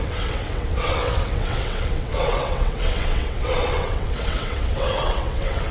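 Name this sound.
breathing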